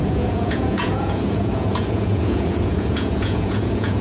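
Screwdriver working a screw on an LCD TV's power-supply board: a few sharp metallic clicks and taps, the loudest about a second in, over a steady low hum.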